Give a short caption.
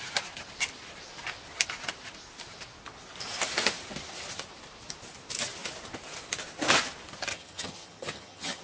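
Palm-frond leaflets rustling and crackling as they are plaited by hand, with scattered sharp clicks as the stiff leaflets are bent and tucked.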